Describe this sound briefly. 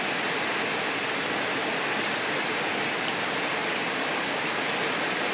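Steady rush of a small waterfall pouring into a river pool, an even hiss of falling water that does not change.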